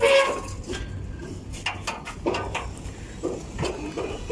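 Irregular knocks, clunks and scraping as an air-conditioner outdoor condensing unit is shifted by hand on its metal stand, with a louder sound just after the start.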